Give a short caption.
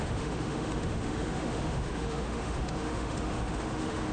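Steady road and tyre noise heard from inside a car driving on a wet road in rain.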